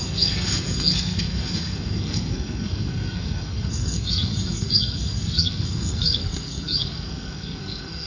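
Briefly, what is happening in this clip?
Small birds chirping in quick runs of short, high, falling notes, several runs with pauses between, over a steady low hum of dawn ambience.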